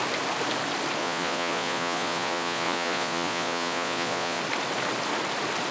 Mountain River
Noise of a small river in the mountains. Please write in the comments where you used this sound. Thanks!
creek, current, field-recording, flow, nature, river, stones, stream, water, waterfall